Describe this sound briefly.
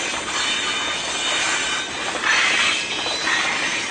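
Recorded freight train passing, its wheels running on the rails with steel-on-steel noise that surges a few times.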